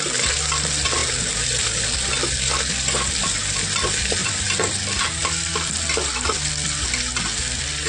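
Sliced onions sizzling in hot mustard oil in a pressure cooker, stirred with a metal ladle that scrapes and knocks against the pot many times.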